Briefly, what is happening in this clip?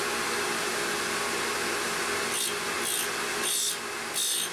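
Surface grinder wheel running, grinding the flank of an Acme thread tool bit on its final cut.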